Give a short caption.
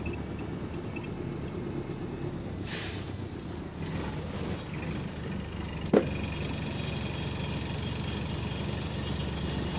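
Bus engine running as the bus drives, heard from inside the cabin with loose interior parts rattling throughout.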